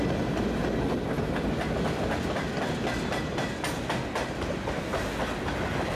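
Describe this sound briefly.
A freight train's cars rolling past close by: boxcars, a tank car and bulkhead flatcars, with a steady rumble and the clatter of steel wheels over the rails.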